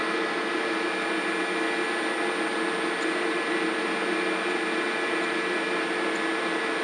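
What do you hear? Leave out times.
Steady hum of a lathe's motor running, with a few light clicks as a small part in the collet is handled.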